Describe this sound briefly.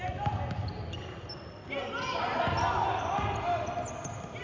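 Live basketball game in a gym: a basketball bouncing on the hardwood court and players' and spectators' voices calling out, with the echo of a large hall.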